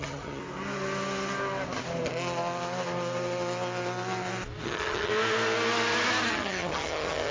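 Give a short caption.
Peugeot 206 rally car's engine running at high revs.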